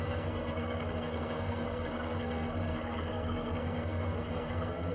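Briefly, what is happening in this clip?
Small speedboat's engine running at speed under a steady rush of wind and water.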